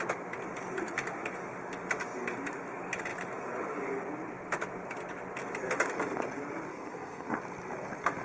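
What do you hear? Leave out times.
Typing on a computer keyboard: irregular bursts of key clicks.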